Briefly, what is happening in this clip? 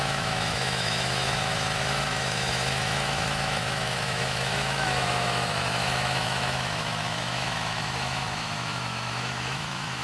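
Small engine of a Mini Brutus ride-on roller running steadily as the roller compacts tilled soil.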